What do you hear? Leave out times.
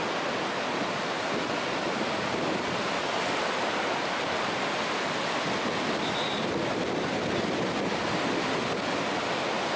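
Ocean surf breaking and washing on a sandy beach, a steady rushing noise mixed with wind noise on the microphone.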